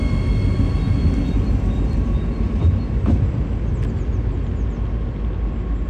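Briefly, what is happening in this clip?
Electric passenger trains at a station.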